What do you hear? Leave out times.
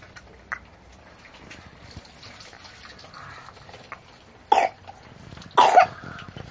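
Water poured from a jug over a child in a metal basin, with faint trickling and small knocks.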